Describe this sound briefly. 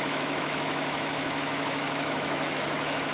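Wood-Mizer LT50 Wide portable sawmill's engine running steadily at idle.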